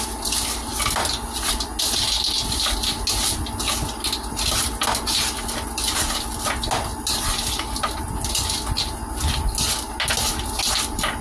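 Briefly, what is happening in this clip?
Caesar salad being tossed by hand in a plastic bowl: lettuce rustling, with frequent irregular light clicks and knocks.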